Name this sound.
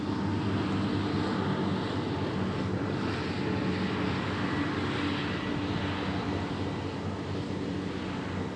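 engine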